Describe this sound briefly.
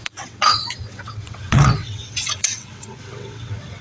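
A string of clicks and rattles.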